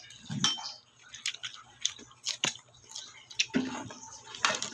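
Close-up eating sounds: irregular sharp clicks and light clinks, as of a utensil against a dish, mixed with chewing.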